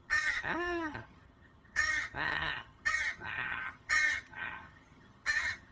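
A crow cawing over and over in short calls, roughly one a second, each rising then falling in pitch, some harsher and raspier than others.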